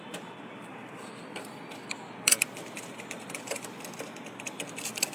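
Thin metal tool picking and scraping at the aluminium fins of an air-conditioner condenser coil that salt-air corrosion has rotted, the brittle metal crumbling off with scattered small clicks and crackles. A sharper cluster of clicks comes about two seconds in, and another near the end.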